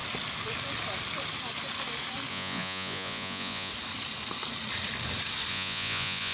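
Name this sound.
frying fish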